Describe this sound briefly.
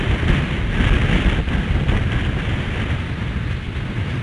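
High wind blowing on an outdoor nest-cam microphone: a steady low rumble.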